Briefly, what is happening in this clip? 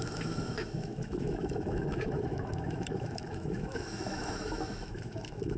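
Scuba diver breathing through a regulator underwater: a short hiss on each inhale.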